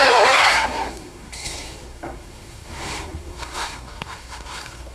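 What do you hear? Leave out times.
Aluminium scoop coater drawn up the mesh of a tilted screen-printing screen, spreading photo emulsion.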